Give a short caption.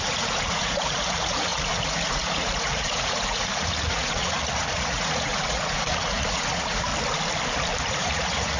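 Shallow river riffle running over gravel, a steady rushing of water.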